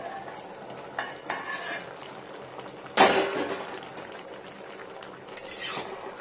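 Metal cookware handled on a pan of curry: a steel plate-lid is taken off the pan with a few light clinks, then one loud metallic clang about two and a half seconds in. A metal spatula scrapes and clinks in the pan near the end.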